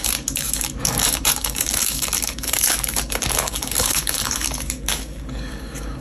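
Magic: The Gathering booster pack's foil wrapper crinkling and tearing as the pack is opened, in a dense crackle that dies down about four and a half seconds in.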